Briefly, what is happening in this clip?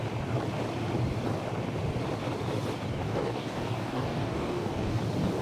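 Wind rushing over the microphone of a camera mounted on the car's hood, mixed with tyre and engine noise from a car driving along a winding road.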